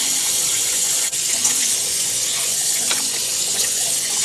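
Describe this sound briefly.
Bathroom sink tap running steadily, with water splashing as a foam-covered face is rinsed over the basin.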